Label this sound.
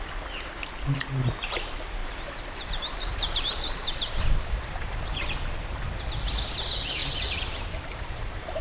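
stream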